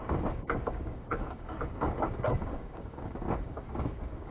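Scattered small clicks and taps of plastic dashboard trim as the instrument cluster bezel's stubborn retaining clips are worked loose, with one louder knock about halfway through.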